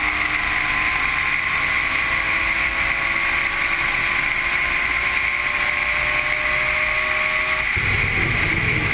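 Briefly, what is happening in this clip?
BMW E46 M3's straight-six engine at full throttle on track, its pitch climbing through a gear and dropping at each upshift.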